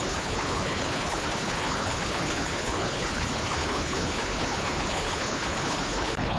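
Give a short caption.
Mountain stream rushing over rocks, a steady loud wash of water.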